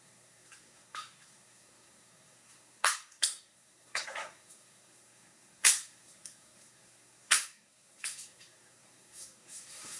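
Sharp plastic snaps and cracks as the snap-fit case of a DVD remote control is pried apart and its clips let go: loud cracks about three seconds in, twice close together, then near six and seven and a half seconds, with smaller clicks between.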